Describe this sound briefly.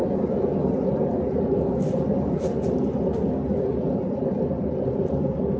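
Canvas spinner turning under a poured acrylic painting.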